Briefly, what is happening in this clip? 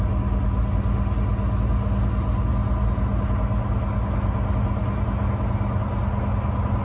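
Truck engine and road noise heard inside the cab while driving, a steady low rumble with a constant drone.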